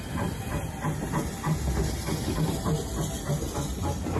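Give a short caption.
Andrew Barclay saddle-tank steam locomotive 'Horden' passing with a train of coaches.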